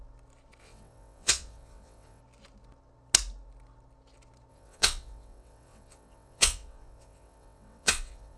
Sound effects > Objects / House appliances
RUBRImpt-Blue Snowball Microphone, CU Balloon Snap Nicholas Judy TDC
A rubber balloon snap.